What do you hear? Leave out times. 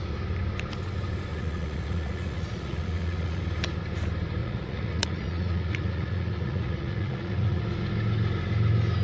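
Diesel locomotives at the head of a freight train, their engines running with a steady low hum that grows louder as the train approaches.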